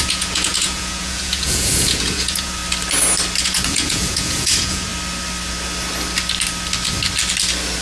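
Computer keyboard keys being typed: short runs of quick, fairly faint key clicks with brief pauses between them.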